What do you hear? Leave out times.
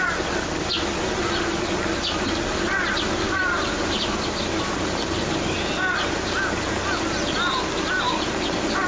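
Birds calling from the wooded riverbank: many short, quick chirping notes, coming in clusters. Beneath them runs a steady faint low hum.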